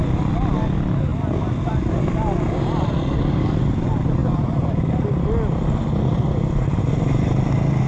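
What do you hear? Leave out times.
Dirt bike engine running steadily at low speed, heard close up, with voices of the people around it.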